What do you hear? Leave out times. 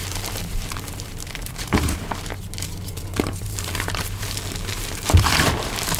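Hands squeezing, crushing and rubbing dyed gym chalk powder and crumbled chalk pieces: soft powdery crunching and rustling with sharper crunches now and then.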